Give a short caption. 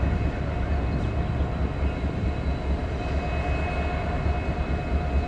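Diesel freight locomotives approaching on the line, a steady low rumble that grows gradually louder as the train nears, with a steady high tone running through it.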